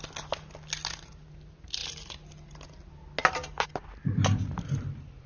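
Kitchen knife slicing fresh green chillies against the thumb into a clay mortar: a few short, crisp snips and clicks. A low rumble lasts about a second near the end.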